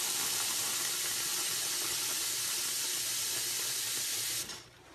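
Kitchen faucet running a stream of water into a plastic scoop of powdered drain cleaner, filling it. The flow cuts off suddenly near the end.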